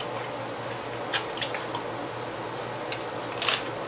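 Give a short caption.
Scattered short crackles and clicks of a person eating a sandwich: tearing the bread, chewing, and handling its paper wrapper, over a steady low hum.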